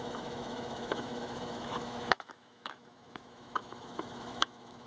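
Small clicks and ticks of a screwdriver working a Delrin plastic visor screw into a motorcycle helmet, over a steady hum. The hum cuts off suddenly with a sharp click about two seconds in, and a few separate clicks follow.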